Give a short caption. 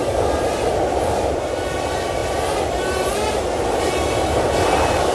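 A steady mechanical hum carrying a faint, slightly wavering high whine.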